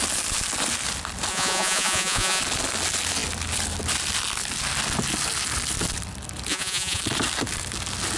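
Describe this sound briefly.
Plastic courier mailer bag and its packing tape crinkling and rustling continuously as it is handled and cut open with a folding knife, with frequent sharp crackles and a few short pauses.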